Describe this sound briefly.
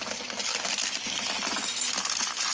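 Shark upright vacuum cleaner running over carpet, with a steady motor hum under dense crackling and clicking as crunchy debris is sucked up and rattles through the machine.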